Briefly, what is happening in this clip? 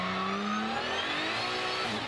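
Twin-turbo 3.8-litre VR38DETT V6 of a drift-built Nissan 200SX S13, heard from inside the cabin, revving in several rising pulls as the throttle is worked.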